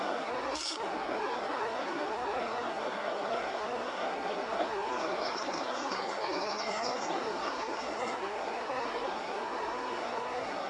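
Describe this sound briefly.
Steady rush of a large, fast-flowing mountain river's current around the wading angler.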